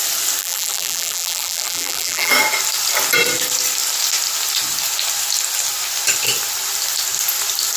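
Chopped onion, dry red chillies and a mustard-seed and urad dal tempering sizzling in hot oil in a kadai, with a metal spatula knocking and scraping the pan a couple of times. The sizzle grows louder about seven and a half seconds in.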